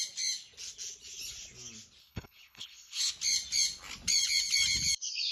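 Parrots in an aviary chirping and squawking in quick runs of high, repeated calls, stopping suddenly about five seconds in.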